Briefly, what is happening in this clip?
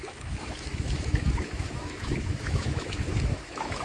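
Small ripples of lake water lapping and trickling among the stones of a shallow rocky shore, soft scattered splashes. Under it, an uneven low rumble of wind on the microphone.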